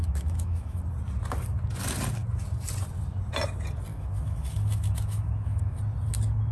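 Short scrapes and clicks of a knife working the bark off a fruit-tree branch during air-layering, a few separate strokes over a steady low hum.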